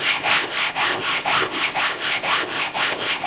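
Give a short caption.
100-grit sandpaper wrapped around a flat wooden block, sanding the trailing edge of a balsa wood blade by hand to shape an airfoil.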